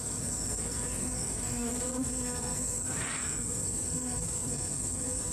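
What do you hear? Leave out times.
A swarm of honeybees buzzing in a dense, steady hum as it clusters on and moves into a wooden hive box.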